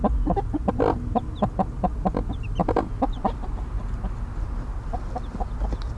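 Mother hen clucking rapidly to her chicks, about three or four short clucks a second, with faint chick peeps among them. The clucking stops about three and a half seconds in, and a few softer clucks follow.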